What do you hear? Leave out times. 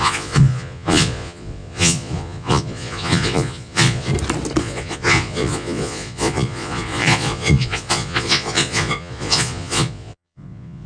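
Hands squeezing and kneading purple slime packed with foam beads, giving dense, irregular crackling and squelching pops.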